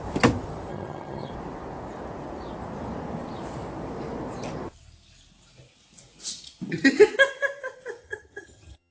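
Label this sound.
cat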